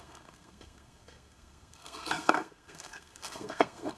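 Clicks and light metallic clinks from handling a metal card-holder wallet and a leather money-clip wallet on a wooden desk. After a quiet first two seconds they come in two short clusters, the sharpest about two and a half seconds in.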